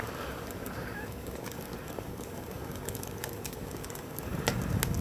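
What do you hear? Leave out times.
Wood fire crackling in a steel fire barrel, with scattered sharp pops.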